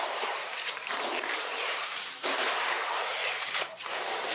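Gloved hands squeezing and churning damp, crumbly cement-and-sand mix in a plastic tub, a continuous crumbling, scraping noise in long pushes. The noise surges suddenly about two seconds in.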